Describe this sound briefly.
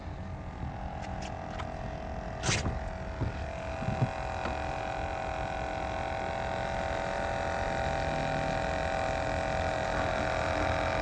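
Small battery-powered bait-bucket aerator pump humming steadily at one even pitch, getting louder as it comes close.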